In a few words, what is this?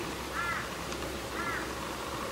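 bird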